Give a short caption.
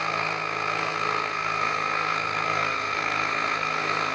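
Small portable electric pump of a modified moka-pot espresso rig running with a steady whine, forcing water through the coffee basket.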